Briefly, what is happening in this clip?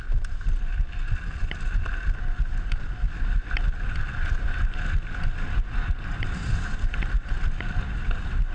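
Mountain bike riding over a gravel and dirt trail: steady wind rushing over the microphone with the rumble of tyres on loose ground, and frequent sharp clicks and rattles from the bike over bumps.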